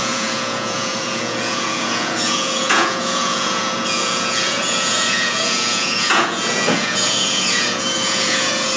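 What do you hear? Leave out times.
Workshop noise.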